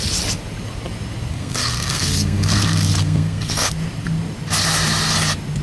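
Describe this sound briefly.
Aerosol brake cleaner hissing out through a thin extension straw in repeated short bursts, about ten, as it is sprayed into a small-engine carburetor body to flush out its fuel passages.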